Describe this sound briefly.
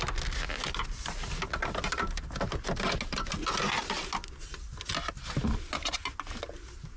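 Plastic fuse-box cover on the side of a car's center console being pried loose by hand. Irregular clicks, scrapes and knocks as its retaining pins pop out.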